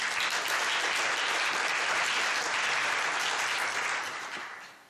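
Audience applauding, starting at once and dying away near the end.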